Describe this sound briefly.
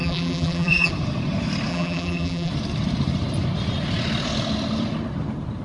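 Road traffic heard from a car moving slowly in dense city traffic: a steady low rumble of engines and tyres.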